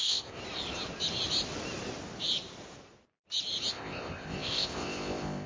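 Outdoor ambience from the shore: wind on the microphone and water, with distant voices and short high-pitched bursts. It cuts out for a moment about three seconds in, then starts again.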